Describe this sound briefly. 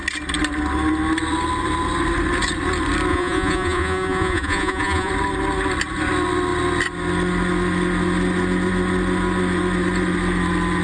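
Can-Am Commander side-by-side's V-twin engine running steadily while driving.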